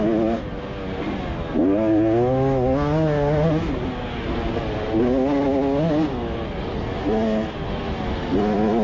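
Small pit bike engine revving hard in about five bursts of throttle, its note wavering and climbing in each, and dropping between them as the throttle is rolled off.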